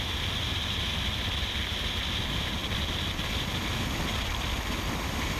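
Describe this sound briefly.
Loud, steady rushing wind of skydiving freefall buffeting a helmet-mounted camera's microphone, with no let-up.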